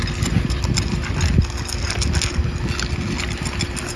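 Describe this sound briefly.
Anatolian shepherd dogs eating from food bowls: a scatter of irregular crunches and clicks.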